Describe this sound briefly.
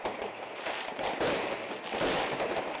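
Fireworks going off without let-up.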